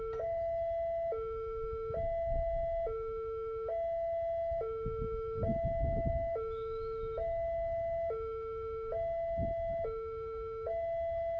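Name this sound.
crossing siren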